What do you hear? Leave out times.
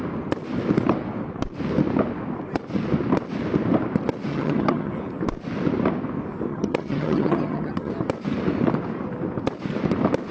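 Fireworks going off: aerial shells bursting overhead with repeated sharp bangs at irregular intervals, over a continuous din.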